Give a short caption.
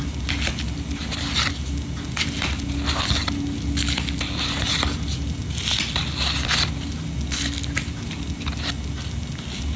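Pokémon trading cards being handled and laid down on a sheet of bubble wrap: scattered soft crinkles and light clicks of card and plastic, over a low steady hum.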